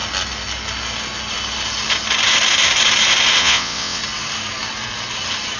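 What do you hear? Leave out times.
Plastic K'Nex ball-machine automaton running: a steady clicking and rattling of its gears and linkages.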